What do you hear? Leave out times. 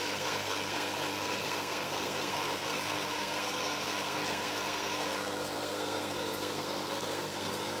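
Water from a koi tank's pump return splashing and churning steadily at the surface, with a steady pump hum underneath.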